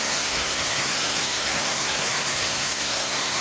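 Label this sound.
rain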